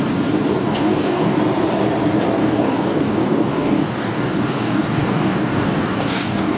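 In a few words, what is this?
machinery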